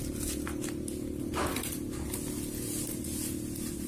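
Handling noise as a smartphone is picked up on a table: a few light clicks and rustles, over a steady low background hum.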